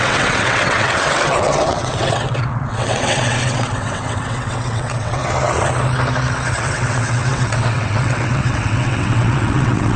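New Bright RC Baja toy truck with its original motor, driving over dirt and grass. The motor and tyres make a rough rushing noise that is loudest about a second in and then grows fainter as the truck drives off.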